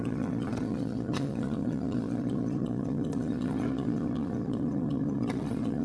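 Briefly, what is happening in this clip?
Volvo 850 TDI's five-cylinder diesel engine being started.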